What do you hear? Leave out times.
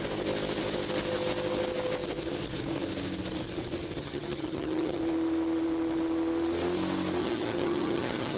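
2009 Kawasaki ZX-10R inline-four on a chassis dyno, running through a Leo Vince full exhaust.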